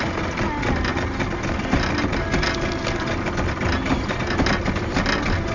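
A spinning reel being cranked steadily to wind a squid jig up, with faint ticking from the reel, over a steady low rumble.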